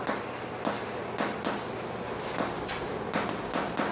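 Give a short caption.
Stick of chalk writing on a chalkboard.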